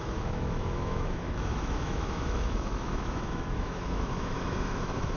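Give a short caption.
Ducati Monster's 937 cc V-twin running under way through a series of bends, its revs rising and falling as the rider rolls the throttle off and on, over steady wind and road rush.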